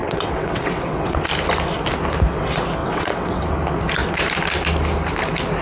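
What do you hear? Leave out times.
Close-miked chewing of a mouthful of Subway sandwich: scattered soft crunches and clicks from the mouth after a bite.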